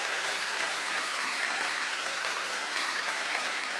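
Audience applauding, a dense, even clapping at a steady level.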